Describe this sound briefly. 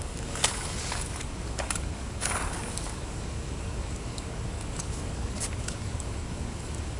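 Scattered small metallic clicks and rattles as several people load cartridges into their handguns.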